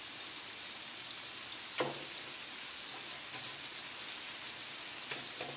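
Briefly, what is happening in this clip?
Chicken, carrot and chillies frying in oil and masala in a metal kadai: a steady sizzle.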